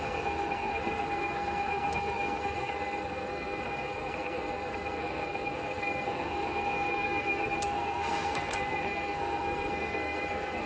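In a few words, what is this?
lathe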